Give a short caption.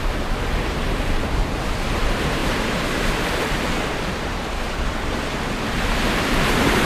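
Sea surf breaking on a rocky shore.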